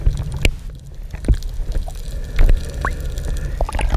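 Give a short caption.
Underwater sound over a reef: a low, muffled water rumble with scattered sharp clicks.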